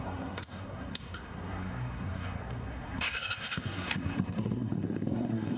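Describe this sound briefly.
Lenka MXGP 20 mini trail bike's 110cc four-stroke automatic engine being started and running.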